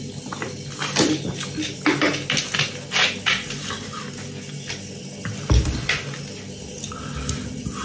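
A person eating vegetable ramen: faint chewing and mouth noises with scattered short clicks, and one louder thump nearly five and a half seconds in. A low steady hum runs underneath.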